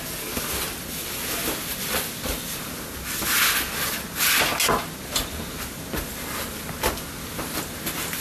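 Intermittent light knocks and a few brief scraping sounds of things being handled, over a steady low background.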